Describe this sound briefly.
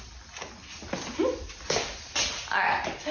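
Begode T4 electric unicycle's suspension being bounced under a rider: a few separate knocks.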